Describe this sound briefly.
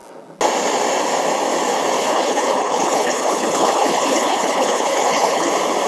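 LPG gas torch and gas burner flames running, a steady rushing noise, firing from above and below onto a plate-covered steel bowl to burn the plastic off tactile switches.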